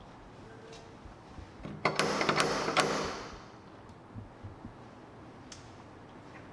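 A door being handled and opened: a quick cluster of latch and handle clicks with a rattle about two seconds in, followed by a few faint clicks.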